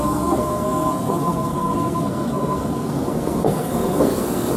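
Former Tokyu stainless electric train departing and rolling past, a steady rumble with a thin high hum. The wheels clack twice near the end.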